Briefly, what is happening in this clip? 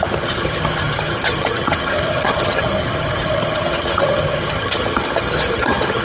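Tennis rackets striking the ball in a doubles rally on a hard court: a string of sharp pops and the ball bouncing.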